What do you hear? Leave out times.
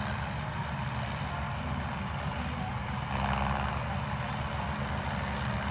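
Model John Deere tractor's drive motor running steadily as it pulls a loaded trolley.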